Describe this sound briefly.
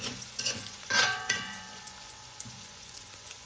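Metal spoon stirring and scraping dry smoked catfish, onion, garlic and chili frying in oil in a metal wok.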